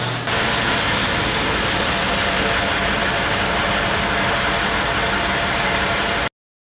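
Steady outdoor street noise, a rushing traffic-like roar. It starts abruptly under half a second in and cuts off suddenly to silence near the end.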